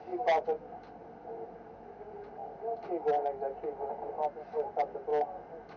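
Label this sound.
two-way radio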